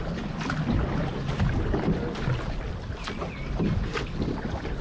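Paddle strokes of a two-person racing canoe: the blades catch and splash in the river every second or so, over a steady low rush of water and wind.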